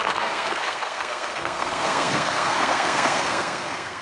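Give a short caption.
Rushing hiss of sliding at speed over packed, groomed snow, with air rushing past the microphone.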